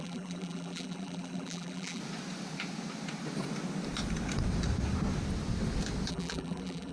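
Scattered light clicks and taps, about a dozen, spaced irregularly, over a faint low rumble that comes in about three and a half seconds in.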